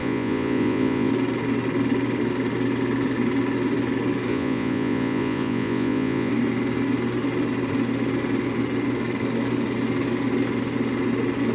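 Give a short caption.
Film projector running with a steady, unchanging mechanical whir and hum.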